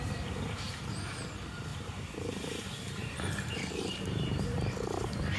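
Ginger-and-white cat purring faintly, a low steady rumble.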